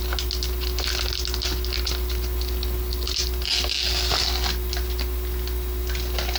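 Packaging of an instant rice-noodle cup crinkling and tearing as it is peeled apart by hand, in a string of short crackles that are loudest from about three to four seconds in.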